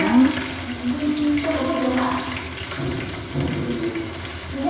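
Breadcrumb-coated pork strips frying in hot oil in a small pan, with a steady sizzle.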